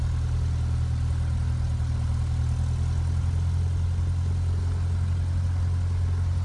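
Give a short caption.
Cessna 182's piston engine and propeller running at low taxi power, a steady drone heard inside the cabin.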